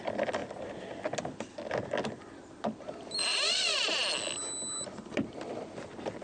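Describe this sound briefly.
Power drill driving a screw into a plastic car door panel.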